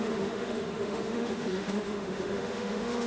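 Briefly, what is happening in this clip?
A swarm of honeybees buzzing: a dense, continuous hum of many overlapping wingbeats that swells and eases a little in loudness.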